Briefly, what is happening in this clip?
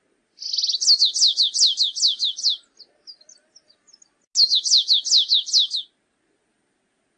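Canário-rasteiro (stripe-tailed yellow finch) singing: two fast phrases of quickly repeated falling notes.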